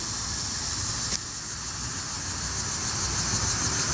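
Steady high-pitched insect chirring over a low rumble that slowly grows louder; one faint click about one and a half seconds in.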